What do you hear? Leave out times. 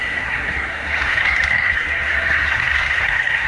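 OO gauge model train, a Class 37 diesel locomotive hauling coaches, running along the track.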